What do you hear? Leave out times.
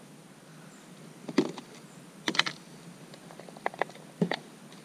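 Sharp clicks and knocks of hard plastic: a yellow lid and a worm container being handled on a plastic kayak deck.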